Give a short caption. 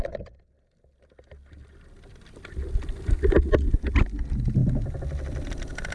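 Underwater sound around a swimming spearfisher: a constant crackle of small clicks.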